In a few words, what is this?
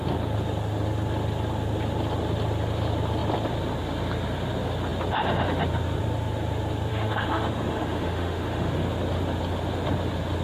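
motorcycle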